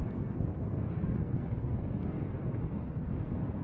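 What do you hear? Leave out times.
Boeing 747-400's four jet engines at takeoff thrust, a steady low rumble as the airliner climbs out, mixed with wind buffeting the microphone.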